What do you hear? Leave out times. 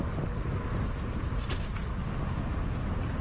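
Steady wind noise on the microphone of a moving bicycle, mixed with tyre noise and nearby car traffic, with occasional light clicks and rattles.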